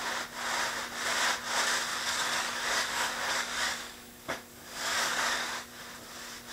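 Cloth rag rubbing back and forth on a concrete floor: a long stretch of wiping, a single knock about four seconds in, then a shorter stretch of rubbing.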